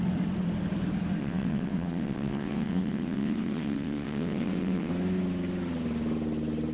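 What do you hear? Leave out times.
Off-road 4x4 engines labouring and revving up and down as they crawl through mud and rocks, the pitch sagging and climbing again several times.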